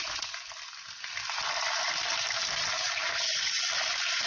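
Mussels sizzling and crackling in hot olive oil in a pot. The sizzle builds from about one and a half seconds in, and grows brighter and louder near the end as white wine is poured over them.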